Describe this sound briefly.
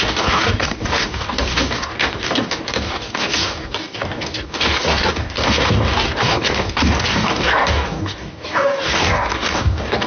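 Footsteps and a dog's claws clicking on deck boards as a person and dog walk together: irregular soft taps and knocks.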